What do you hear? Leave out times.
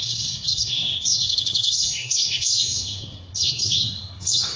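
A caged sanger singing in long, fast rolling runs of high twittering, trilling notes.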